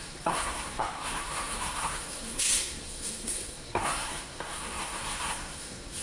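Chalk writing on a blackboard: a series of short scratching strokes as letters are drawn.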